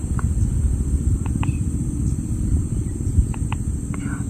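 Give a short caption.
Outdoor ambience: a steady low rumble on the microphone with a continuous high insect drone, crickets or cicadas, and a few faint scattered clicks.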